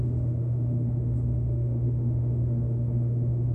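A steady low hum with a faint even hiss and no distinct events.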